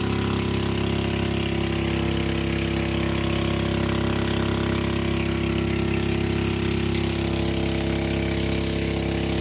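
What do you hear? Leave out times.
Motorboat engine running steadily at an even speed while towing a raft.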